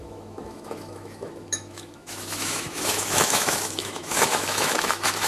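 A metal spoon clinks once against a small ceramic bowl. About two seconds in it starts stirring and scraping round the bowl through dry ground spices: a continuous gritty scraping dotted with small clinks.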